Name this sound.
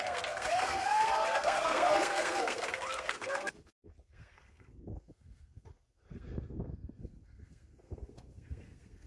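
footsteps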